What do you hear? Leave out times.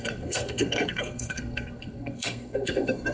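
Irregular metallic clicks and light clinks of an Allen wrench working screws into a metal mount.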